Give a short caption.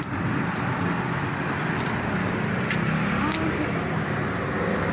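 Steady rumble of motor-vehicle engines and road traffic.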